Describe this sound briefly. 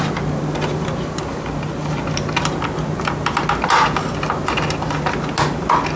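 Irregular plastic and metal clicks and knocks as a hard drive in its blue plastic mounting rails is handled and fitted back into a desktop computer case, over a faint steady low hum.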